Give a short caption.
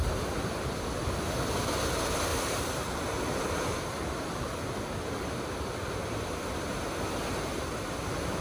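Heavy ocean surf crashing and surging against a rocky shoreline, a continuous rolling wash of water and spray.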